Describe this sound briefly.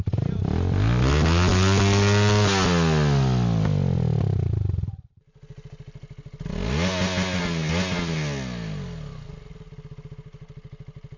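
Small-displacement motorcycle engines being revved in a series of short edited clips that break off abruptly, with one or two revs in each, the pitch climbing and falling back.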